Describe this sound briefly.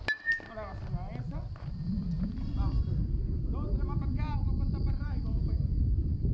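Metal baseball bat striking pitched balls.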